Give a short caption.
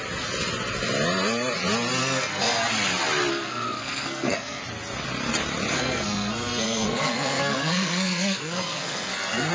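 Off-road motorcycle engine revving up and down again and again.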